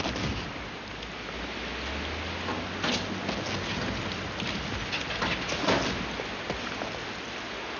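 Load of earth and stones pouring from a dump truck's tipped bed and tumbling down a slope: a loud rushing rumble that surges at the start, with stones clattering, sharpest about two and a half and five and a half seconds in, over the low hum of the truck's engine.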